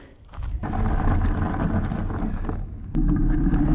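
Off-road wheelchair made from two electric fat-tyre bikes climbing a gravel trail: a steady, rough rumble of its fat tyres and frame on the gravel, picked up by a camera mounted on the chair. It gets louder about three seconds in.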